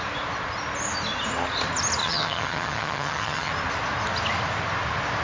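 Steady outdoor background rush with a brief flurry of small-bird chirps between about one and two and a half seconds in.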